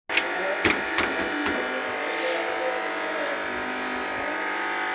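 A steady electrical buzzing hum runs throughout, with a few light knocks and clatters in the first two seconds as the chapati is handled on its rolling pin.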